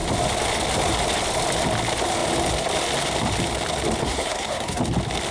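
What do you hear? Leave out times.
Rain and hail falling on a stopped car, heard from inside the cabin: a steady hiss with scattered sharp ticks of drops and hailstones striking the roof and windscreen, over the idling engine.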